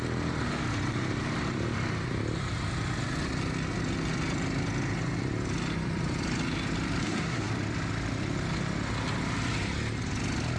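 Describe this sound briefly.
ATV (quad bike) engine running close by, heard from its own handlebars, its pitch rising and falling several times as the throttle is worked along a bumpy dirt trail.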